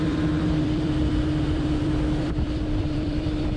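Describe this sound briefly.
Suzuki Bandit 1200's inline-four engine running at steady cruising revs, heard from the rider's position with wind rushing over the microphone.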